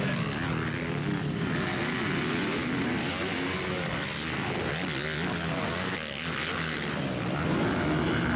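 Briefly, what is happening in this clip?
Several motocross dirt bikes racing, their engines revving hard, with overlapping engine notes rising and falling in pitch as the riders throttle on and off.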